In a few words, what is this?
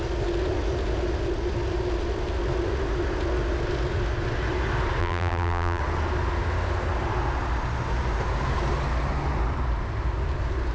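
wind noise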